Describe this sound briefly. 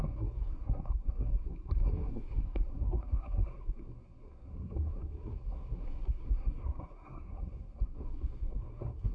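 Wind rumbling on the microphone and water slapping and splashing at a kayak's hull.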